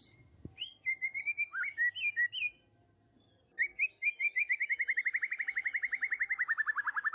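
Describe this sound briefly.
White-rumped shama (murai batu) singing. It gives long, fast rattling trills (the 'kretekan') that slide down in pitch, and between them come clusters of short, sharp high whistled notes.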